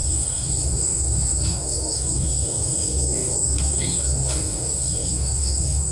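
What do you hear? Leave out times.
Insects chirping and buzzing.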